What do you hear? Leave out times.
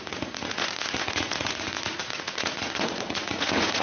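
Consumer fireworks batteries firing.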